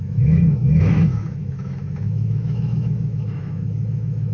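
Truck engine revving, its pitch rising and falling about three times in the first second or so, then running at a steady drone under load as it pulls on a tree to bring it down.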